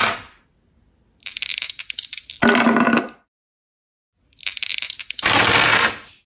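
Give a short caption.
Two dice rolled onto a backgammon board.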